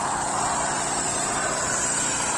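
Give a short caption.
A motor running steadily.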